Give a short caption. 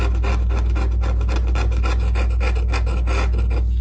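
Gloved fingers handling a Samsung Galaxy Note 9 and its new battery in the opened phone frame.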